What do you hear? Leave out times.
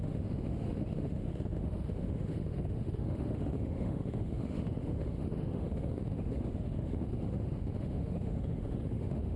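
Exhaust of a Pontiac GTO's LS1 V8 with aftermarket heads and cam, running through a 3-inch true dual exhaust with an H-pipe and Borla Pro XS mufflers: a steady deep rumble as the car drives at an even speed.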